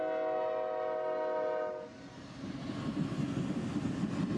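CSX freight locomotive's air horn sounding one long chord of several notes, cutting off about two seconds in. After it comes the steady rumble of the freight cars' wheels rolling past on the rails.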